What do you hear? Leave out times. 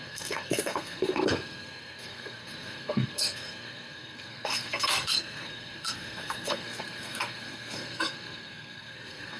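Cardboard packaging and small items being handled: irregular taps, clicks and rustles.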